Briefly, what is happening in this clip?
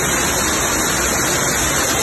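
Torrential rain pouring down, with water streaming off a roof edge onto a flooded street: a steady, unbroken rush.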